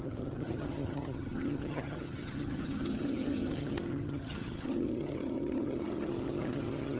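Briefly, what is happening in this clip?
Dirt bike engine running hard on a trail ride, its pitch rising and falling as the throttle opens and closes, with a few short knocks and rattles from the bike over rough ground.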